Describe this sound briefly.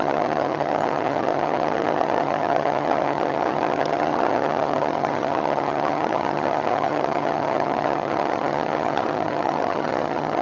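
Steady cabin noise of a Boeing 737-700 in flight, heard from a window seat over the wing: the even drone of its CFM56-7 turbofan engines and rushing airflow, unchanging throughout.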